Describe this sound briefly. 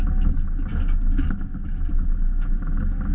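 Hitachi EX22 mini excavator's diesel engine running steadily while working its hydraulic log splitter.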